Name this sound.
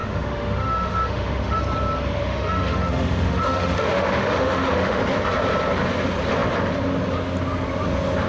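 excavator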